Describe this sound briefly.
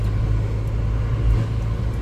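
A car heard from inside the cabin while driving, a steady low rumble of engine and road noise.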